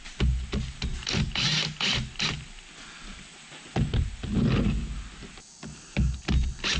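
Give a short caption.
Cordless tools being handled and set down on a fiberglass boat deck while a cable deck seal is screwed down.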